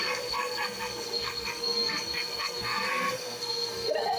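Bissell CleanView Compact Turbo upright vacuum running with the hose drawing air for a suction test: a steady motor hum with a high whistle over it, and a rapid uneven flutter for about the first three seconds.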